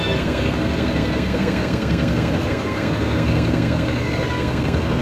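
Semi-truck's diesel engine idling steadily.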